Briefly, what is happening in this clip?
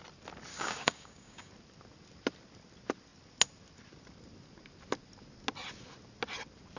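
Knife cutting food on a plastic cutting board.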